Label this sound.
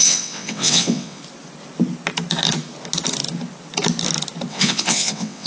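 wrench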